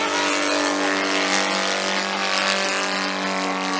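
Saito FG-61TS 61 cc horizontally opposed twin-cylinder OHV gasoline engine turning a 22x10 propeller on a 25%-scale Piper Pawnee model plane, running at a steady speed in flight. It makes an even, pitched drone.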